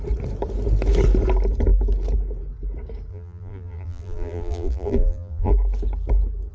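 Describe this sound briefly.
Rustling and scraping in dry leaves and grass, with knocks of handling noise, as the rifle-mounted camera is shifted on the ground.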